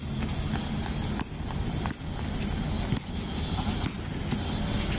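Basketball bouncing and players' footsteps on an outdoor hard court, heard as irregular sharp thuds over a steady low background hum.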